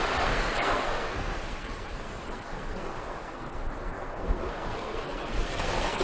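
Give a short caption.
Small sea waves breaking and washing up a sandy beach.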